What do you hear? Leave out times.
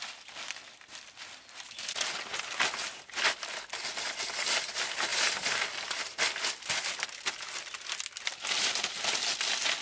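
Rustling and crinkling of a woven sleeping mat and the dry palm fronds beneath it as the mat is unrolled and smoothed flat by hand.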